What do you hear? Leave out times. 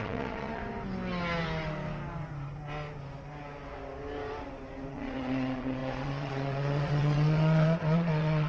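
Honda Civic EG6 Group A touring car's 1.6-litre four-cylinder VTEC engine, driven hard: it revs up and drops back through gear changes and braking, its pitch rising and falling several times as the car passes by and drives away.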